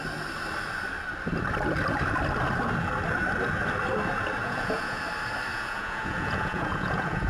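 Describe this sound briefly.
Scuba regulator breathing heard underwater.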